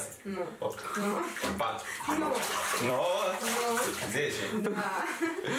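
Water sloshing in a bathtub filled with ice water as a person shifts about in it, with voices talking and laughing over it.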